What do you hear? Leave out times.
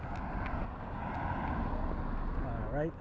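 A car passing on the street.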